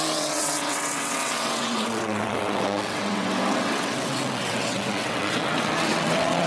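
Vintage single-seater racing car's engine passing at speed: its pitch drops sharply as it goes by, then a lower, steady engine note runs on.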